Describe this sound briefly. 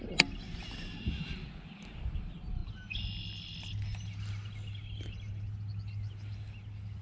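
Birds calling now and then over a steady low hum.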